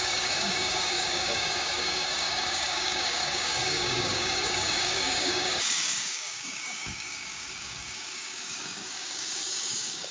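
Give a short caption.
Steam hissing steadily from the 15-inch-gauge Pacific steam locomotive Doctor Syn as it stands in the station.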